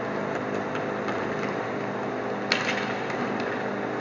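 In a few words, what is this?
hockey play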